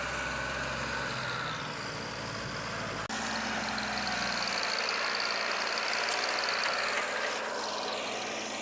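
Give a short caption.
Ford 4610 tractor's three-cylinder diesel engine running under heavy load, pulling a trolley piled high with wood.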